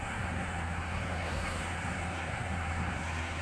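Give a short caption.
Diesel engine of a Tata Hitachi EX200 crawler excavator running steadily under light load while it works its boom and bucket, a constant low drone with a few faint clicks.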